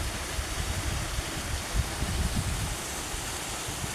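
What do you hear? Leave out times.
Steady rushing hiss, much like running water.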